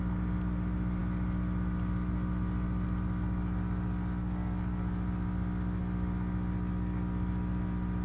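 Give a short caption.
Fully automatic bean-to-cup coffee machine running a brew cycle: a steady mechanical hum of its pump while it dispenses a single coffee into a mug.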